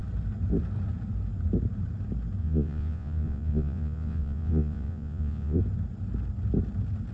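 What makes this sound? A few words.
windshield wiper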